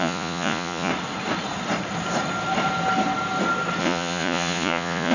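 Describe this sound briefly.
Passenger coaches of a steam-hauled train rounding a curve: wheels clattering over the rail joints in a quick rhythm, with high squealing tones from the wheels that hold steady or glide up and down.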